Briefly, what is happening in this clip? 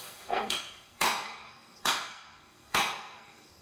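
Hammer banging on a computer circuit board on a tile floor: six sharp blows at uneven intervals, each ringing out briefly, as a bent pin is hammered down.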